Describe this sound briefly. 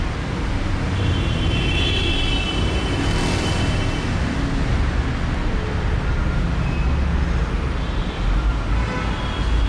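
A steady low rumble of background noise, of the kind road traffic makes.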